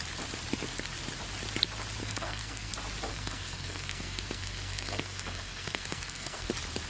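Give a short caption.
Gentle rain falling on concrete.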